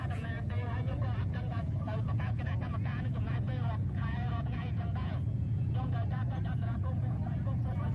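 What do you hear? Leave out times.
People in a street crowd speaking Khmer, over a steady low rumble.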